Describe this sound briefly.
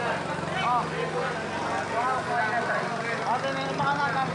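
Several people talking over one another in a busy work area, over a steady low hum.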